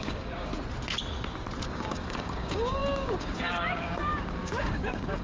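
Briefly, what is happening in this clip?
Tennis rally on a hard court: repeated sharp racket strikes and ball bounces, with a few players' voices calling out between shots over a steady low rumble.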